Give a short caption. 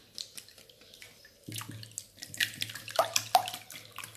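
Hand wire whisk beating an egg-and-milk custard mixture in a glass bowl: rapid clicking of the wires against the glass with liquid sloshing.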